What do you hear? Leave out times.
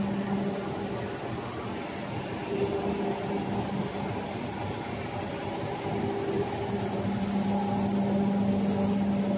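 Paper-with-foil coextrusion lamination machine running.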